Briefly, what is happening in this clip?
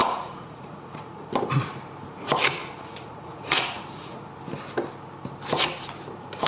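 Large kitchen knife chopping raw parsnip into chunks on a wooden chopping board.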